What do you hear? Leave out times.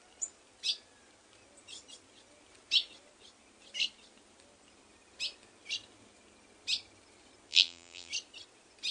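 Ultramarine grosbeaks (reina mora) calling.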